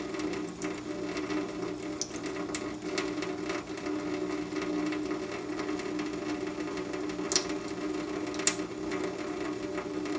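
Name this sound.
faucet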